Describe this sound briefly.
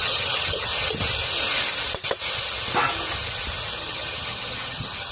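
Ginger, garlic, onion and green chilli paste sizzling in hot mustard oil in a kadai, with a few sharp knocks.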